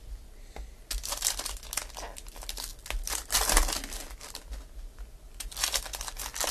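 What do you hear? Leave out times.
Foil trading-card pack wrapper torn open and crinkled.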